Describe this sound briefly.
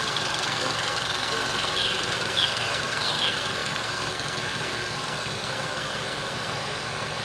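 A bus's diesel engine idling steadily.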